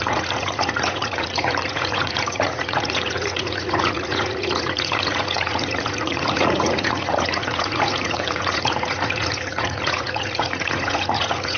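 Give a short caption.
Aquarium water trickling and bubbling steadily, with a faint steady hum underneath.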